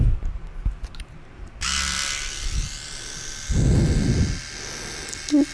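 Small battery-powered electric facial-hair trimmer switched on about two seconds in and buzzing steadily. A soft low rumble of handling comes a couple of seconds later.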